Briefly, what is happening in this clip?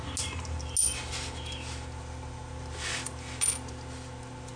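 A small screwdriver's tip clicking against the metal shield can on a small circuit board as it is pried at: about five sharp metallic clicks with a brief ring.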